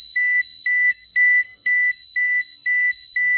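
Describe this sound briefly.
TERRA-P radiation dosimeter's alarm beeping.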